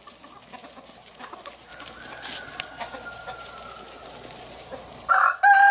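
A flock of chickens clucking faintly, then a rooster crows loudly starting about four and a half seconds in.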